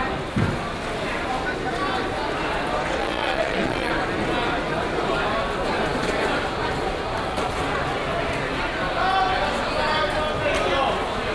台北第一果菜市場, Taipei City - Walking in the Vegetable wholesale market
Walking in the Vegetable wholesale market, Traffic sound
Wanhua District, 萬大路531號, 6 May 2017